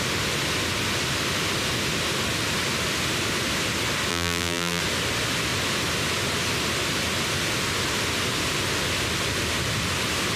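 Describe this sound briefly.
Muddy floodwater of a stream in spate rushing over a small weir and culvert: a loud, steady rushing of water.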